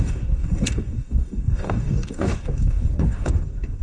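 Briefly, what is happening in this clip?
Wind rumbling on the microphone and water lapping against the boat's hull, with scattered sharp ticks.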